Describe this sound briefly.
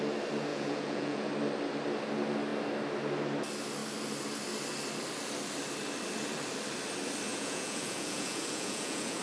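Twin Rolls-Royce AE 2100 turboprop engines of a C-27J Spartan running as the aircraft taxis: a steady propeller drone with a high hiss.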